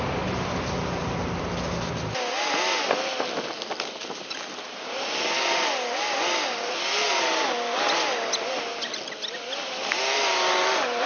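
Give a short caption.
Nissan Patrol's 4.8-litre straight-six engine running with a deep, steady rumble while the SUV works through deep snow.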